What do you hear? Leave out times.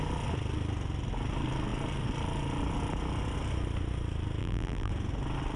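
ATV (quad bike) engine running under way, loud and steady.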